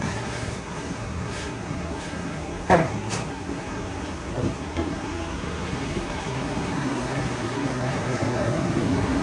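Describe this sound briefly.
Kone scenic elevator car travelling up its shaft after the door has closed.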